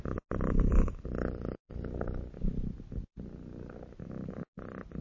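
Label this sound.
peafowl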